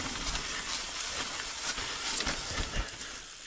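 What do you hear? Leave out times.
Mountain bike ridden fast down a dirt forest trail.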